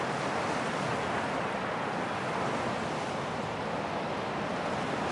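Ocean surf washing onto a sand beach: a steady, even rush of breaking waves with no single breaker standing out.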